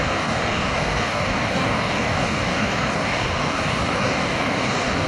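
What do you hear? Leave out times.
Steady rushing noise of Tower Falls, the waterfall on Tower Creek, falling water heard as an even roar.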